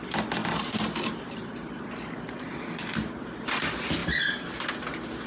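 Flathead screwdriver prying and scraping at a plastic light-switch cover plate that has been painted to the wall: scattered small clicks and scrapes as the plate works loose.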